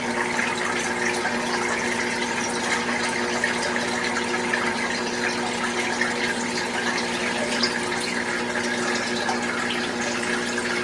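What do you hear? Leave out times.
Aquarium filter running: a steady trickle and splash of falling water, with a low steady hum from its motor underneath.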